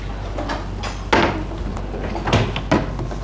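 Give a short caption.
Kitchen drawers and cabinet doors being pulled open and pushed shut, with dishes and cutlery clinking inside. It comes as a string of separate knocks and clatters.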